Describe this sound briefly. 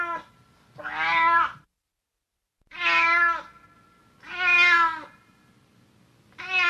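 Domestic cat meowing repeatedly.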